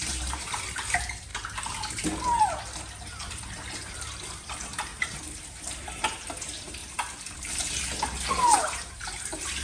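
Kitchen tap running faintly into a stainless-steel sink as fruit is rinsed under it, with small splashes and knocks. Two brief falling squeaks stand out, one about two seconds in and one near the end.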